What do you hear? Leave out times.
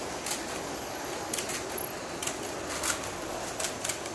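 1:24 scale slot cars running on a plastic track, a steady whir of their small electric motors and rolling wheels, rising and falling slightly as cars pass, with frequent sharp clicks scattered throughout.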